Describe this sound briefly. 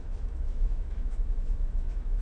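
Marker pen writing on paper, a string of faint irregular scratches as the strokes of an equation are drawn, over a steady low hum.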